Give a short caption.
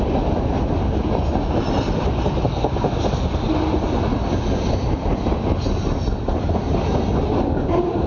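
Freight train's cars rolling past at close range: a steady, loud rumble and rattle of steel wheels on the rails that does not let up.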